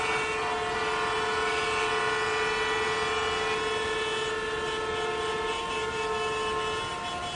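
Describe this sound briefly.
Vehicle horns honking in street traffic: several steady horn tones overlap.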